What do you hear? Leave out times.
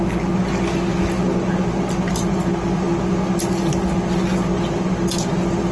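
People eating cereal with spoons from bowls: soft chewing and spoon scrapes.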